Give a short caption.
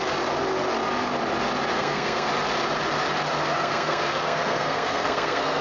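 A pack of dirt-track street stock race cars running together around the oval, their engines a steady, loud drone.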